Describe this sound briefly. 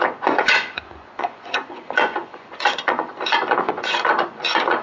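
A 1-1/16 inch ratcheting gear wrench clicking as it is swung back and forth, running down a big nylock nut. After a few scattered clicks.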